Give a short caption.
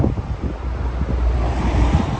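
Wind buffeting a phone microphone with a low rumble and thumps, while a vehicle passes on the road.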